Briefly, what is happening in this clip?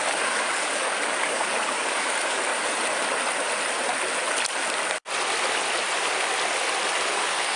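Shallow river rapids rushing steadily.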